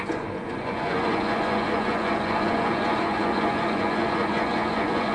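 Metal lathe switched on: a click, then the motor and gearing spin up over about a second and run steadily at about 300 rpm, turning a between-centres boring bar in a cast-iron cylinder.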